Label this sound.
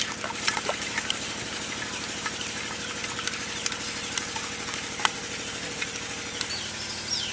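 birds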